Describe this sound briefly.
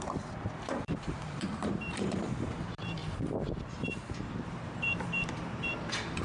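Refuelling a pickup truck at a gas pump: clicks and knocks of the fuel cap and pump nozzle going into the filler neck, over a steady low hum.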